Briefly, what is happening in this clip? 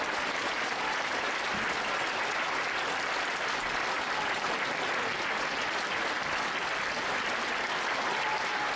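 A large audience applauding steadily, a dense, even clapping that does not let up.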